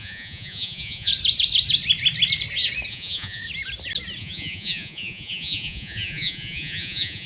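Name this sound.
rooster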